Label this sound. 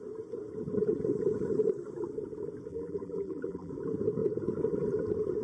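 scuba bubbles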